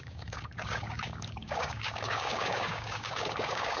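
Water splashing and sloshing in a tub as a plastic toy train is dunked and swished by hand in muddy water. A few separate splashes and drips at first, then vigorous, continuous splashing from about two seconds in.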